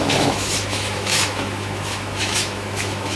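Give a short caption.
Chinese ink brush sweeping across paper in quick, repeated strokes, each a short dry swish.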